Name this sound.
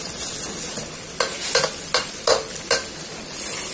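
wok cooking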